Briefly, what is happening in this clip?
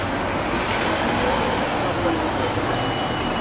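Fire engine moving slowly at close range in street traffic, its engine and the surrounding traffic giving a steady, even noise.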